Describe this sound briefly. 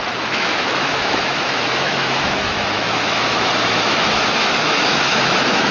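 Shallow river water rushing steadily over rocks and small rapids.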